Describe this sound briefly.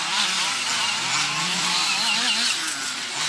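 Several small nitro engines of 1:8-scale RC buggies buzzing at high revs together, their pitch rising and falling over and over as the cars accelerate and brake through the corners.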